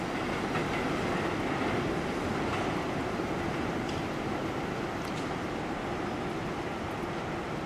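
New York City Subway 1 train of R62A cars running along the elevated steel viaduct: a steady rumble with a few faint wheel clicks.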